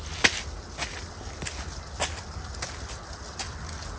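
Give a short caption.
A few footsteps and scuffs on a concrete tee pad during a disc golf drive.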